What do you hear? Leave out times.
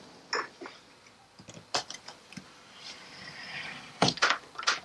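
Scattered small clicks and knocks with a few short scrapes from hand work with printmaking tools, including a gouge cutting into lino.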